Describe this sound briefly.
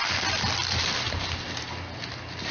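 Puppies wrestling on blankets and mouthing plush toys.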